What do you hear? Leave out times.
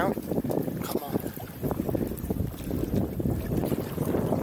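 Wind buffeting the microphone on a small inflatable boat, a steady rough rush.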